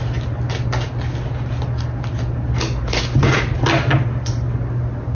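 Tarot cards being handled: a fanned deck leafed through with soft, scattered card clicks and slides, and a few louder card taps a little over halfway through as a card is pulled and laid on the wooden table. A low, steady hum runs underneath.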